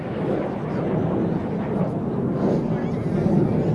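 Steady jet noise from a formation of BAE Hawk jet trainers flying past.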